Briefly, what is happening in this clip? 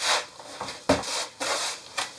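Hands kneading and pressing crumbly suhama dough of roasted-soybean flour, rice syrup and chopped nuts against a flour-dusted copper bowl.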